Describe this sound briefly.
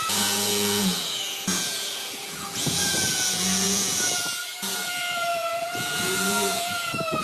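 Electric power tool working wood: a motor whine that sags and recovers in pitch as the tool is loaded, with stretches of loud high hiss from the cut or abrasion.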